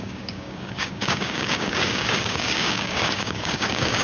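Rustling and crinkling of fast-food paper and cardboard packaging being handled, starting about a second in, with many small crackles and one sharp tap near the end.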